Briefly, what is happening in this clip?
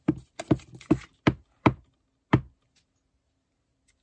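Red Archival Ink pad tapped repeatedly against a clear-mounted rubber stamp to ink it.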